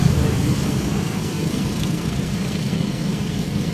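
A steady low engine rumble, like an engine idling.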